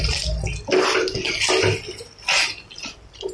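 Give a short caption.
Wooden spatula stirring drumstick pieces through thick, oily spice masala in a metal pan: irregular wet squelching and scraping strokes.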